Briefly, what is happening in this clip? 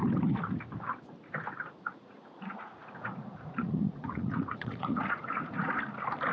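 Stand-up paddle strokes through lake water, with water moving against the paddle and board in irregular bursts.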